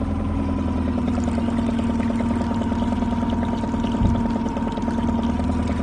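A steady mechanical whir with a fast, even pulse, its pitch dipping slightly near the end. A soft thump at the very start.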